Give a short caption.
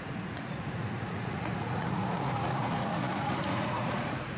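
Road traffic running steadily, swelling as vehicles pass by, with a few short sharp knocks of a large knife striking a wooden chopping block.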